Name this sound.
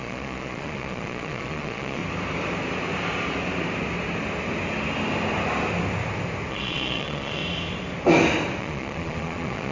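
room tone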